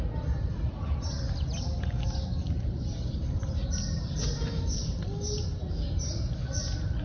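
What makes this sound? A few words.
bird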